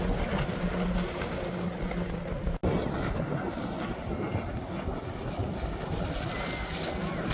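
Jet ski engines running at speed with the rush of water and spray, and wind buffeting the microphone. The sound cuts out for an instant about two and a half seconds in.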